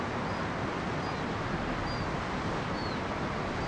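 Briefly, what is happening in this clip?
Ocean surf breaking and washing steadily onto the beach and rock shelf.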